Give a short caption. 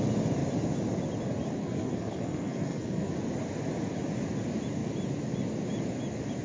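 Ocean surf on a sandy beach: waves breaking and washing up the shore in a continuous low rushing noise.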